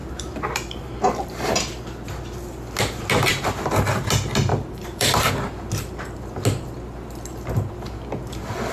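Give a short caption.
Knife and fork cutting steak on a dinner plate: scattered clicks and scrapes of metal on the plate.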